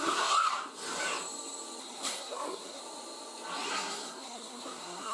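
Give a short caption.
Industrial robot arm moving through its loading motions: the joint servo drives whine, rising and falling in pitch as each move speeds up and slows down, with sharp clicks now and then.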